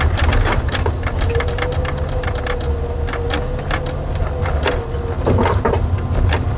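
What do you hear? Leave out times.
Lexus GX470's V8 engine running at low speed as the SUV creeps through about a foot of snow, heard from inside the cabin as a low steady rumble. Scattered knocks and clicks run through it.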